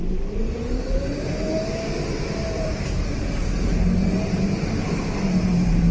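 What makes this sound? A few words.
bus engine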